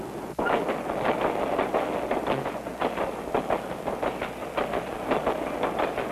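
Diesel-hauled freight train running along the track, its wheels clicking rapidly and irregularly over the rail joints above a low steady rumble. A quieter steady background cuts off abruptly just under half a second in, when the train sound begins.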